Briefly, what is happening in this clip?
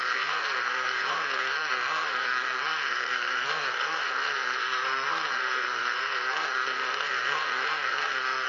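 Traxxas TRX 3.3 nitro engine idling.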